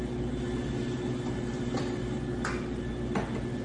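Steady low hum of café equipment, with three sharp metal knocks in the second half as an espresso portafilter is readied.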